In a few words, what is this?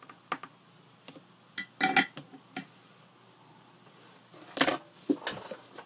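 handling noise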